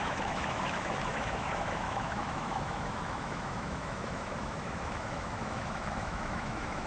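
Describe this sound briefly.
Shallow water running down a narrow stone-lined channel.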